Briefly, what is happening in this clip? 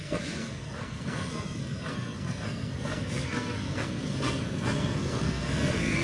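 Dirt bike engine running and revving. It opens with the tail of a few quick throttle blips.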